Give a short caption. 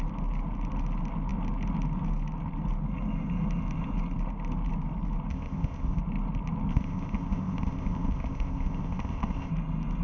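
Mountain bike descending fast on a rough dirt road: steady wind rumble on the microphone with tyre noise, and scattered clicks and rattles as the bike hits rocks.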